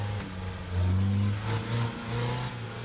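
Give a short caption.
Off-road 4x4 engines working through mud, revs repeatedly rising and falling as the drivers feed throttle on the climbs.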